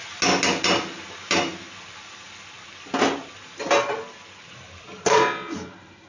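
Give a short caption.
Chicken and sliced onions sizzling in oil in a kadhai, stirred with a metal spatula that scrapes and clinks against the pan again and again.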